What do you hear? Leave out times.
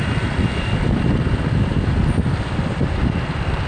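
Wind buffeting the microphone in a steady low rumble.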